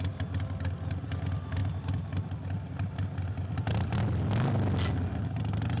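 Modified Harley-Davidson Sportster's V-twin engine running at idle, with a throttle blip about three and a half seconds in that rises in pitch and falls back.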